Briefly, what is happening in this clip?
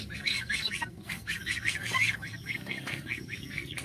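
A brood of young chicks and peachicks peeping in a continuous, many-voiced chorus of short high calls, with a low rumble underneath.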